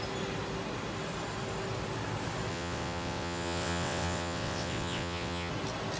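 Steady, traffic-like low rumble of background noise with a faint steady hum. A few short, high, falling chirps from small birds come just after the start and again around four and a half seconds in.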